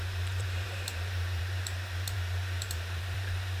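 A few faint, scattered clicks of a computer mouse over a steady low hum.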